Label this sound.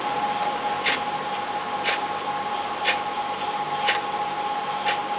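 clock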